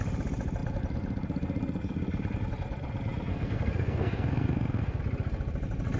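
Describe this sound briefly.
Motorcycle engine running steadily while riding off-road, with a continuous low rumble.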